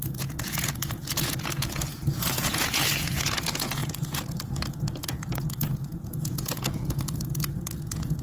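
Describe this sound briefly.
Paper instruction booklet rustling and crinkling in the hands as it is held up and its pages are turned, with scattered sharper rustles over a steady low hum.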